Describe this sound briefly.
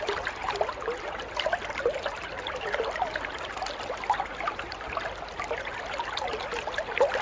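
Small waterfall spilling from a spout into a koi pond: a steady trickle and splash of falling water.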